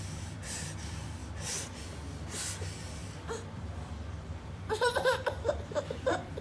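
Soft breaths about once a second, then a baby's short run of high, wavering voice sounds about two-thirds of the way through, the loudest part.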